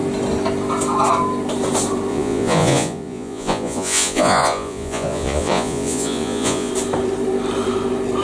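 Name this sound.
cutlery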